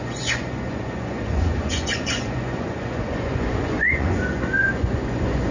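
A small bird's short rising chirp about halfway through, followed by a brief whistled note, over a few soft rustling hisses earlier on.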